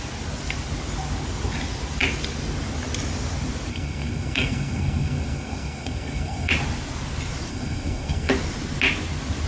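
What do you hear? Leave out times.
Diamond-painting pen pressing round resin drills onto the canvas.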